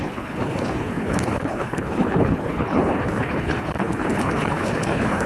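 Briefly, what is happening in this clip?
Wind rushing over a helmet-mounted camera's microphone during a ski descent, with the skis sliding over packed, groomed snow.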